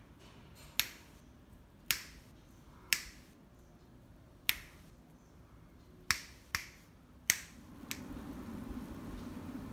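About eight sharp clicks at uneven intervals, each with a brief ring, over faint background noise that grows a little louder near the end.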